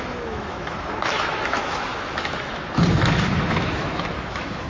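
Ice hockey play on the rink: a sharp crack about a second in, then a heavy thud about two and a half seconds in that rings on in the big empty hall.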